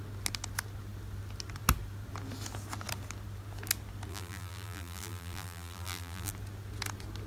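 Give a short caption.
Foil wrapper of a Pokémon trading card booster pack crinkling and clicking under the fingers as it is handled and turned over.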